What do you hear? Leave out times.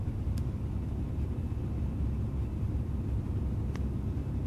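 Steady low rumble of an express coach's engine and tyres at motorway cruising speed, heard inside the passenger cabin, with a few faint clicks and rattles scattered through it.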